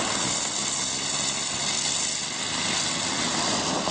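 Explode 'Storm' ground-spinner firework spinning on asphalt, hissing loudly and steadily with faint whistling tones as it sprays sparks, with a sharp crack near the end.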